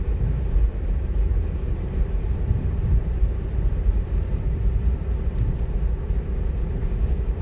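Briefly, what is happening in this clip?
Cabin noise inside a stock Ford Fiesta cruising at highway speed: a steady low road rumble with a faint, even hum above it.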